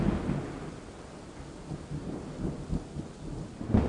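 Thunderstorm: a rumble of thunder dying away over steady rain, then a fresh crack of thunder about four seconds in.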